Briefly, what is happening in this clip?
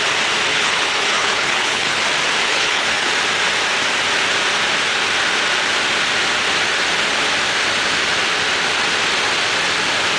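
Loud, steady rush of air through the open bomb bay of a B-17 bomber in flight, over the low drone of its radial engines.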